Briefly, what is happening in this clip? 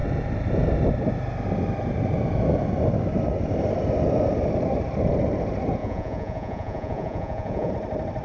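Honda CBR300R's single-cylinder engine running while ridden at low speed.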